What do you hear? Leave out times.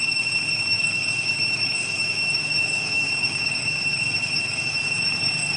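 Insects droning: one steady, high-pitched tone held without a break.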